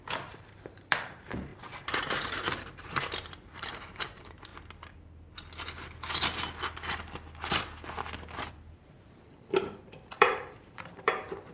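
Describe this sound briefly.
Hands handling small motorcycle parts and their packaging at a workbench: rustling and crinkling of plastic bags and boxes, with many light clicks, taps and clinks of small metal and plastic parts being picked up, set down and fitted.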